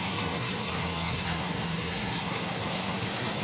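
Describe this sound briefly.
Gasoline engine of a homemade bandsaw sawmill running steadily at an even speed.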